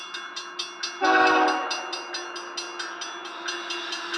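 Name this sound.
train horn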